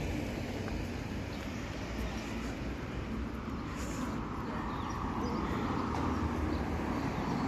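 Street traffic noise, a steady hiss of cars, with a car swelling louder as it passes close near the end.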